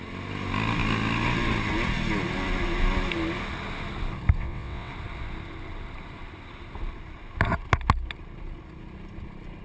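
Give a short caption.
Honda sport quad's single-cylinder engine revving up and down under throttle at close range, with wind rushing over the helmet-mounted microphone.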